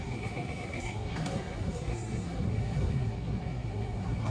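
Kawasaki C151 metro car standing at a platform with its doors open: a steady low rumble and hum from the train, with a steady high tone for about the first second and a few short knocks.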